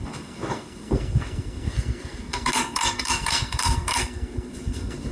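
Hunter Colonial ceiling fan running with a steady low motor hum. About two and a half seconds in comes a quick run of about eight sharp clicks over a second and a half.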